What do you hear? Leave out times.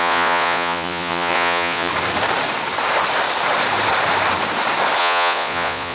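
Rushing noise of a fast downhill ski run.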